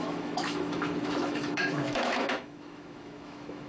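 Glass beer bottle emptied into a kitchen sink: beer splashing into the basin, with a few short clinks of the bottle and a louder clatter about two seconds in, then quieter.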